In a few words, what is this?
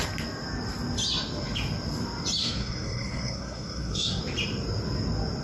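animal chirps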